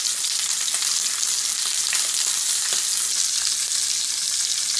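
Steak sizzling in a hot frying pan, a steady hiss with small crackles and pops.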